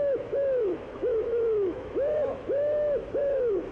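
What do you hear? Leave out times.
Loud, deep pigeon cooing from a giant pigeon: a run of about fifteen rising-and-falling coos, mostly in groups of two or three.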